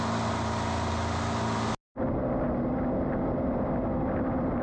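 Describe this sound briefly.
Boat's outboard motor running steadily while the boat is under way, with rushing wind and water noise.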